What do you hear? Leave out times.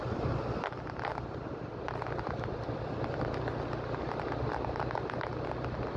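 Motor scooter running at low speed with wind rushing over the microphone and road noise.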